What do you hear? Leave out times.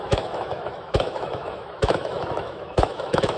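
Aerial firework shells bursting overhead.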